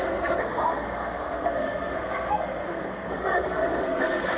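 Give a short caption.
Arena din: crowd voices over the steady running of the Megasaurus car-eating robot machine as it holds a car up in its jaws.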